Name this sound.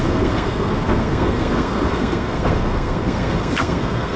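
wind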